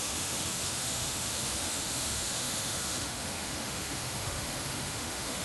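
Waterfall pouring into its plunge pool: a steady, loud rush of falling water, easing slightly a little past halfway.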